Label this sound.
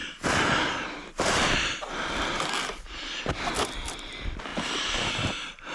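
footsteps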